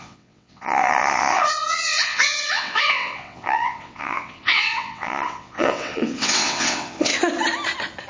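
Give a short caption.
A puppy yipping and whining in a run of short, high calls that bend in pitch.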